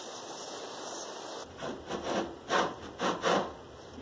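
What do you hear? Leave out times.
Workshop power tools running in separate stretches.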